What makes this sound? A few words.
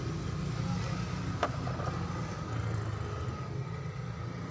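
vehicle engine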